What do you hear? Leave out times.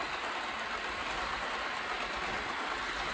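Model electric train running along the layout's track.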